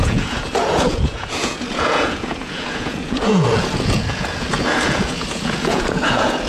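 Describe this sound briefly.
Mountain bike ridden over a rough dirt trail: tyre noise and the rattle of the bike, with irregular sharp knocks over bumps and a low rumble that comes and goes.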